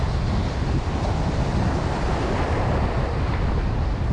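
Wind buffeting the microphone over the steady wash of ocean surf: a constant low rumble with a hiss above it, unchanging throughout.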